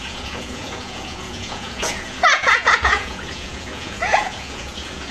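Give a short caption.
A cat mewing in short, rising-and-falling cries while it is lathered with soap.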